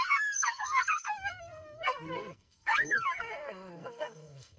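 Dog whining and yelping in pain while its injured front leg is handled. A run of high cries rising and falling in pitch fills the first second and a half. Several falling cries follow, the loudest about three seconds in.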